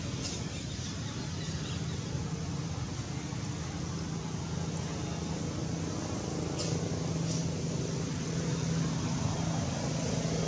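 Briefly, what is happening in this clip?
Steady low hum over outdoor background noise, with a few faint clicks.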